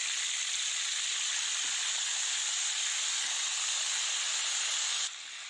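Chicken pieces deep-frying in hot oil in a pan, a loud steady sizzle. About five seconds in it drops suddenly to a quieter sizzle.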